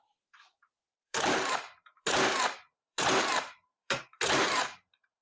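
Milwaukee cordless nailer in bump-fire (contact) mode driving nails into pallet wood. After a couple of faint clicks, six loud sharp nail shots come in quick succession, starting about a second in, showing that the serial firing mode works.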